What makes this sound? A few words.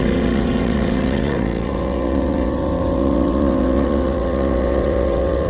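espresso machine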